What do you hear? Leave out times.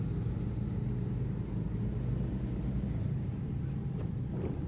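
Engine hum and street traffic noise in slow, congested traffic, with motorcycles running close by.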